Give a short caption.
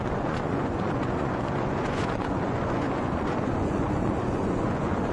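Wind rushing over the microphone of a moving motorcycle, with its engine running steadily underneath.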